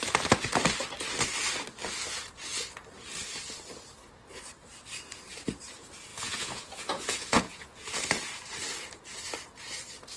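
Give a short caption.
Layered baking soda blocks crushed and crumbled between the fingers: soft, powdery crunching in irregular bursts.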